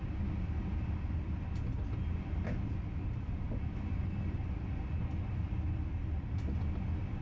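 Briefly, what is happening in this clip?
Dutch Intercity train running at speed, heard from the driver's cab.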